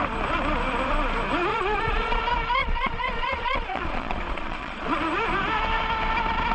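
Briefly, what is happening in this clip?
Pro Boat Blackjack 29 RC speedboat's electric motor whining, its pitch rising and falling with the throttle, over water rushing against the hull.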